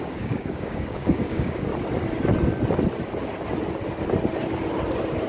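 Wind buffeting the microphone, with low thumps of walking. About two-thirds of the way in, the steady hum of a running escalator joins in while it is being ridden down.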